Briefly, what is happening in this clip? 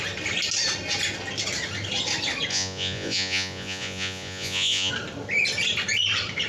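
Several budgerigars chattering: many short, high chirps and squawks overlapping without a break.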